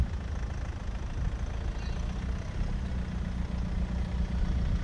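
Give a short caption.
A heavy engine idling steadily: a low rumble with a steady hum on top.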